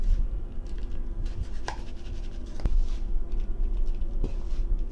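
Dry rice-dough noodle strands rustling and scratching against a plastic colander as they are stirred and shaken by hand, sifting off the loose rice flour, with a few sharp clicks along the way.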